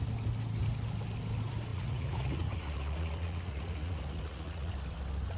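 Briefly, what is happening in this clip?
Motorboat engine running underway with a steady low drone, over water rushing past the hull.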